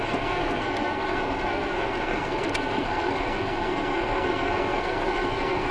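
Electric starter cranking the KamAZ truck's newly installed diesel engine steadily, the engine held from firing so that the cranking builds oil pressure; the oil pressure is not yet rising.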